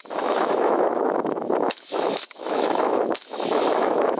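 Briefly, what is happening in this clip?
Rifle shots: six sharp cracks at uneven intervals over steady wind noise on the microphone.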